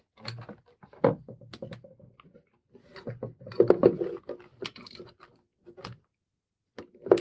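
A plastic electric air pump and its corrugated plastic hose being handled and pushed into a plywood housing: scattered clicks, knocks and rubbing, busiest in the middle. The pump is not running.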